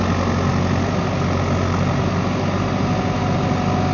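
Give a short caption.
JCB 3DX backhoe loader's four-cylinder diesel engine running steadily at low, even revs as the machine moves slowly along a dirt track.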